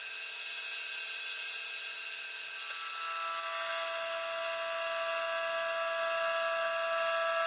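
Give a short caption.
Milling machine spindle turning a 10 mm high-speed-steel ball-nose end mill as it cuts into steel: a steady whine of several fixed high-pitched tones over a hiss.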